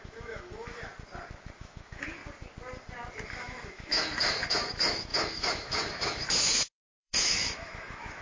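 A battery-powered toy train's motor and gears running, a loud rapid clicking rattle with a high whine that starts about halfway through and cuts out briefly near the end. Faint background voices before it.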